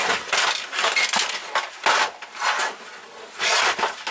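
Stripped plastic printer chassis handled on a wooden workbench: a run of clattering knocks, rattles and scrapes as it is lifted, turned over and set down, the sharpest knock a little under two seconds in.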